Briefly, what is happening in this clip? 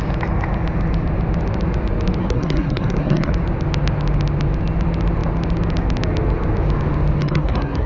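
Steady low rumble of shopping-mall background noise, with a faint hum underneath.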